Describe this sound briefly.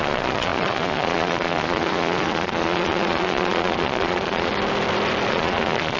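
Racing kart engine heard from the onboard camera, its pitch climbing steadily as it accelerates and dropping back as it eases off, several times over. A heavy rush of wind and track noise runs under the engine throughout.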